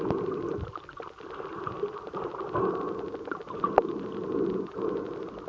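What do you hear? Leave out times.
Underwater sound picked up by a submerged camera: water swishing and gurgling in uneven swells.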